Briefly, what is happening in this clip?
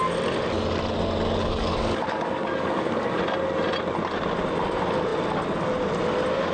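Bobcat compact track loader working dirt.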